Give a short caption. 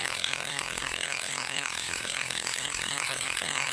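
Cordless 1/2-inch impact wrench, a Makita-battery clone, hammering steadily as it drives a 3/8-inch by 12-inch lag bolt into a fallen tree trunk.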